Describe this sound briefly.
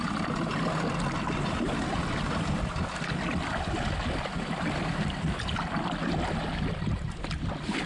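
Plastic kayak being paddled through shallow grassy marsh water: irregular water splashes and drips from the paddle strokes and grass brushing along the hull, over a steady wind rumble on the bow-mounted camera's microphone.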